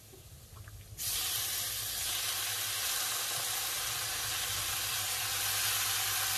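Raw squid pieces and tentacles tipped into a hot pan of frying ginger, setting off a loud sizzle that starts suddenly about half a second in and then holds steady.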